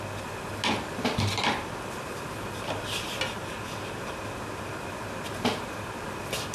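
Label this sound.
paintbrush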